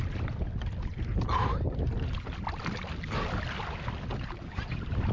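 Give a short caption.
Sea water sloshing and splashing against a catamaran hull as a sailor in the water hauls himself aboard by the capsize righting line, with wind buffeting the microphone in a low, uneven rumble.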